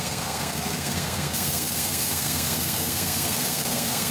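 Drag car's engine idling, joined about one and a half seconds in by a loud steady hiss from a nitrous purge venting a white jet up through the hood.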